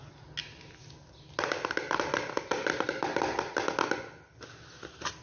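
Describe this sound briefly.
A clear plastic jar of dried snacks with a metal screw lid being handled.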